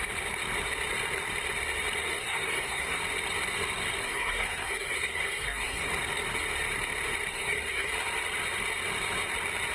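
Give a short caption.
Engine of a small roll-caged dirt-track racing car running steadily under load while lapping.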